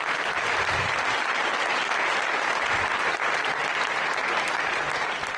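Live audience applauding, a dense steady clapping that dies away near the end.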